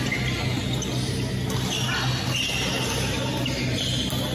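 Badminton rally: several short shoe squeaks on the wooden court floor, then a sharp racket strike on the shuttlecock near the end, over a steady low hum in the hall.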